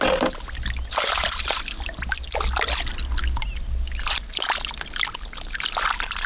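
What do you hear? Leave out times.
Shallow muddy water splashing and sloshing as hands scoop through it and fish thrash in it, in many irregular short splashes.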